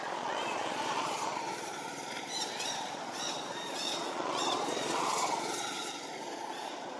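Short, high-pitched chirping calls of an infant long-tailed macaque: one right at the start, then a quick string of them from the middle on. Under them runs a steady outdoor rumble that swells up twice.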